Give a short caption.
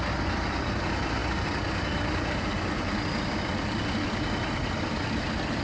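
Scania G480 hooklift truck's six-cylinder diesel engine running steadily, an even low rumble with no revving.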